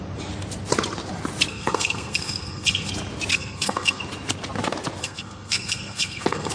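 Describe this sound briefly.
Tennis rally on a hard court.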